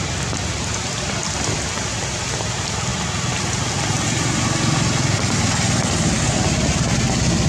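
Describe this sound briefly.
Steady rain falling on foliage.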